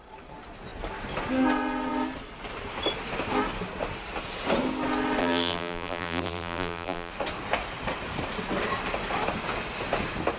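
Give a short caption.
A diesel locomotive pulling passenger coaches approaches and passes close by, its engine running and growing louder.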